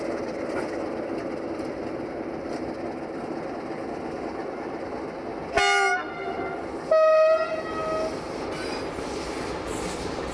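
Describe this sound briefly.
Romanian 060-DA (LDE2100) diesel-electric locomotive running steadily as it approaches.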